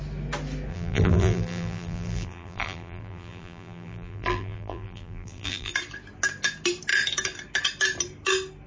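A dull knock about a second in over a low hum, then a metal spoon clinking repeatedly against a glass jar and a clay pot as whole pickled limes are ladled into the jar, the clinks coming faster near the end.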